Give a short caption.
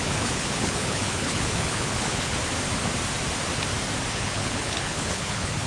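Water of a waterfall rushing in a steady, unbroken wash of noise.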